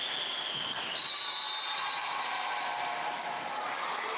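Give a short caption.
Echoing sports hall during a volleyball rally.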